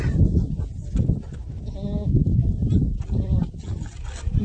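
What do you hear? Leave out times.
Goats bleating several times.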